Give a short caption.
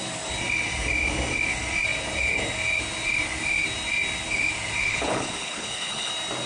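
Handheld electric hand mixer running, its twin beaters whipping instant coffee, sugar and hot water in a glass bowl toward a foam.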